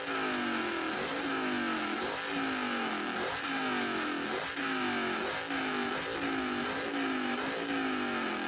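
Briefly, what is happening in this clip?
Dodge Charger's V8 exhaust revved again and again while parked.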